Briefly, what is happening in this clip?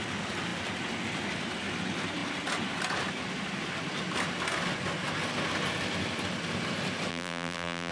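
Several Plarail battery-powered toy Shinkansen trains running on plastic track: the steady whine of their small motors and gearboxes mixed with wheel rattle.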